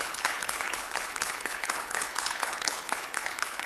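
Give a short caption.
Audience applauding: many people clapping together, steady throughout.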